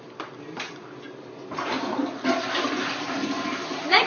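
A toilet flushing: two faint clicks, then rushing water that starts a little under two seconds in and grows louder.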